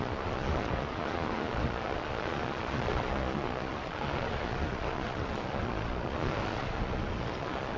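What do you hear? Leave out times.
Sea water washing and lapping around a floating fishing platform, a steady wash with wind rumbling on the microphone.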